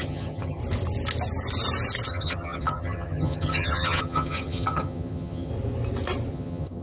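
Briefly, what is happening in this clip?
Cooking-utensil sounds at a nonstick frying pan: a quick run of sharp clicks and scrapes.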